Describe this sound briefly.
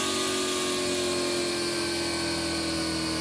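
A 1968 Chevelle SS's V8 making a dyno pull.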